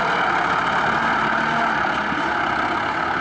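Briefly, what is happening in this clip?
Engine of a tractor-based sugarcane grab loader running steadily as the loader drives across the field.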